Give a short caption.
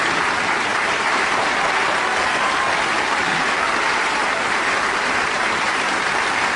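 A large crowd applauding steadily, a dense sustained clapping.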